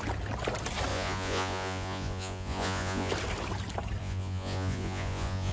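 Shallow river water splashing and lapping against shoreline rocks as a hooked American shad thrashes at the surface, with a steady low wind rumble on the microphone.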